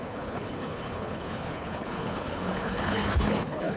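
City street ambience: steady traffic noise with a low engine hum, and one sharp thump a little past three seconds in, the loudest sound.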